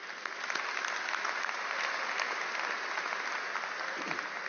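Audience applause, with a few loud single claps close to the podium microphone at the start, then many people clapping together. The clapping swells and then tapers off near the end.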